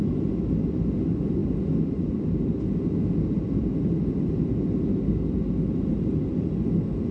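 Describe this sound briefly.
Steady cabin noise inside a Boeing 737-500 climbing after takeoff: the even rush of airflow and the CFM56-3 turbofan engines at climb power, heard through the cabin wall beside the wing. Faint steady whines sit above the low rumble.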